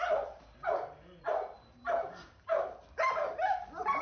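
Shelter dogs barking repeatedly in their kennels, about two barks a second, coming quicker in the second half.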